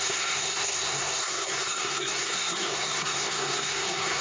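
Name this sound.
cordless drill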